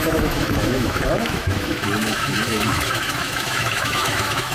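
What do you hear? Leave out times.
Water running and splashing steadily from a stone village fountain under the indistinct talk of a group of people.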